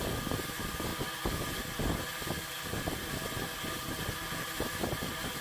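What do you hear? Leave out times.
Steady mechanical hum and hiss with a few fixed tones, overlaid with irregular light taps and scratches of a fineliner pen drawing on paper.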